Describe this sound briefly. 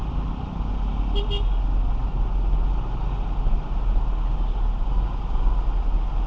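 Motorcycle ride in city traffic: steady engine, road and passing-traffic noise with a heavy low rumble.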